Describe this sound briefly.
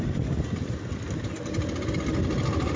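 Speedboat outboard motors running, a rough, rapidly pulsing low rumble.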